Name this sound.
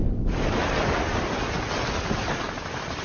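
water splashing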